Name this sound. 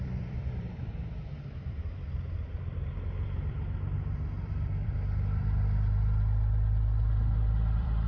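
semi truck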